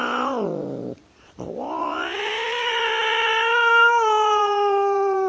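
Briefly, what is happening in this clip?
Two long, drawn-out cat-like yowls.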